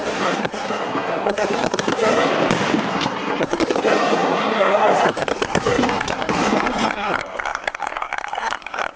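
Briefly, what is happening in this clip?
Fireworks crackling.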